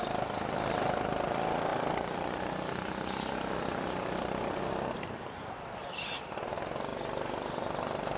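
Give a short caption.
Go-kart engine heard from on board during a lap: its pitch climbs steadily as it accelerates and drops sharply each time the throttle is lifted for a corner, several times over.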